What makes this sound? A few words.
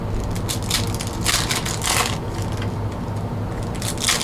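foil wrapper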